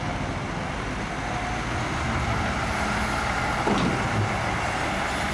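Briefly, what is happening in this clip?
Heavy diesel earthmoving machinery running, a bulldozer and dump trucks.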